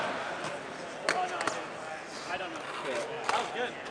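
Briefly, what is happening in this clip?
Skateboard wheels rolling on a concrete floor.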